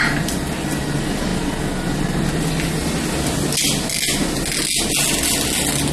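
Sealed plastic film lid being peeled off a jelly cup: a cluster of sharp crinkles and tearing crackles about four to five seconds in, over a steady low hum.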